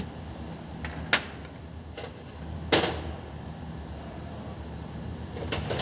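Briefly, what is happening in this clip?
Irregular knocks and clicks, about eight of them.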